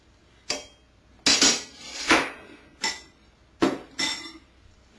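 Serving utensils knocking and scraping against a dish and plate as pieces of Polish sausage are served: about six sharp clatters, two of them longer.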